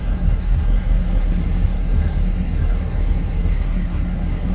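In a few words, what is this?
car engine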